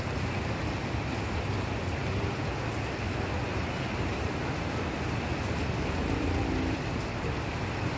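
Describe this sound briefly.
Heavy rain falling, a steady, unbroken hiss.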